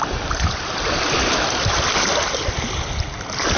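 Shallow sea water splashing and lapping around children's bodies and hands as they play in it, swelling louder twice, about two seconds in and near the end.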